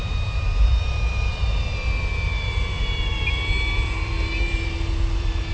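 Electric motor and propeller of a Dynam C-188 RC crop-duster plane whining high as it makes a low pass, the pitch sagging slightly as it goes by, over a steady low rumble.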